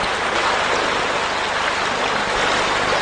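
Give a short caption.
Steady rushing of a shallow stream or creek.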